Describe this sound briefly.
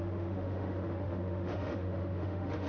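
A vehicle engine running steadily at cruising speed, heard from on board with a loud, even low hum and road noise. Pitch and level stay constant.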